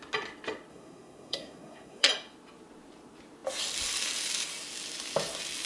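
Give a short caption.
A fork clinks and scrapes on a plate several times.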